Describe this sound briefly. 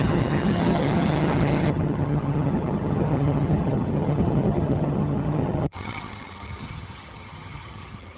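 Wind and road noise rushing past a moving Toyota Tacoma.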